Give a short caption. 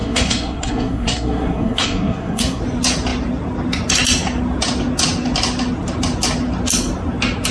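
Irregular sharp clicks and light knocks from the SX-10 slingshot's grip and stock assembly being handled and turned over.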